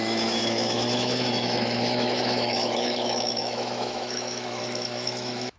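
Handheld blower motor running. Its pitch climbs quickly at the start, holds a steady whine, and cuts off suddenly near the end.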